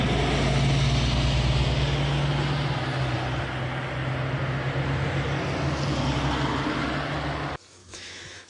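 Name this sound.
road traffic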